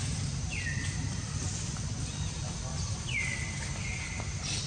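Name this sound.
animal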